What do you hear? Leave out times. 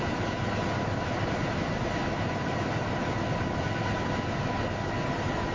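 Sikorsky CH-53K King Stallion helicopter in flight: steady rotor and turboshaft engine noise with a high, steady turbine whine. The sound shifts character a few times.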